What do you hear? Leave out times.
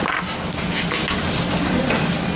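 Wooden tangram pieces clacking and tapping against each other and the tray as they are handled and set into place, in scattered sharp knocks over a steady low hum.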